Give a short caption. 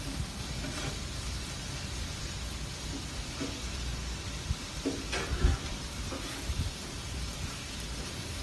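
Ground beef and corn sizzling steadily on a Blackstone flat-top griddle.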